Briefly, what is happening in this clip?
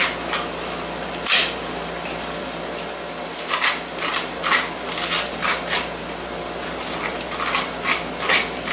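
Stringy seeds and pulp being scraped out of a halved spaghetti squash into a bowl: a run of short, uneven scrapes.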